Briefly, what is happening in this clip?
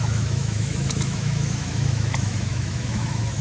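A motor vehicle's engine running steadily: a continuous low drone, with a few faint ticks over it.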